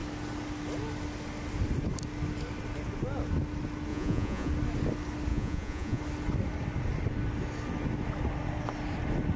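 Wind buffeting the microphone as a low, uneven rumble, with a steady hum underneath that drops out about two-thirds of the way through.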